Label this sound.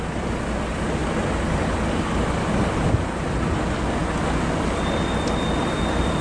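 traffic noise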